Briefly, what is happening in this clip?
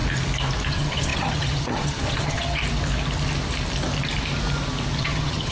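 Batter-coated mutton chops deep-frying in hot oil: a steady sizzle full of small crackles. A few light knocks of a slotted spoon against the pan as the pieces are moved and turned.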